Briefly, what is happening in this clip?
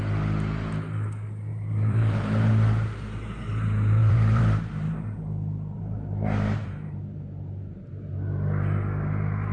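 An engine running with a steady low hum.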